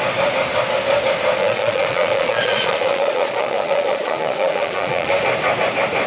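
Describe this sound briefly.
O scale model trains running past on two-rail track.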